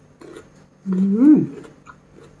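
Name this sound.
chewing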